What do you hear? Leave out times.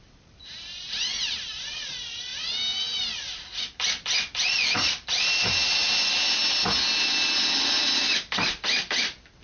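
Cordless drill driving a long screw through the door jamb into the wall framing.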